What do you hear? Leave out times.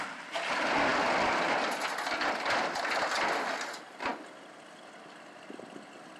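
Junk car frame being dragged off a tow truck's steel flatbed by a Daewoo 340LC-V excavator's grapple, over the steady running of heavy engines.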